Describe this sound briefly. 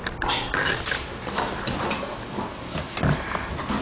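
Scattered knocks, thumps and rustling of things being handled and moved about in a small room.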